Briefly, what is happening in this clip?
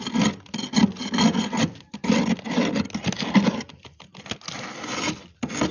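Metal spoon scraping and gouging thick frost build-up inside a freezer: continuous gritty scraping and crunching strokes.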